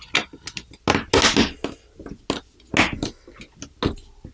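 Back housing of a Samsung Galaxy M13 5G being pressed onto the phone's frame, its catches snapping into place as a scatter of short sharp clicks, the loudest about a second in and again near three seconds in.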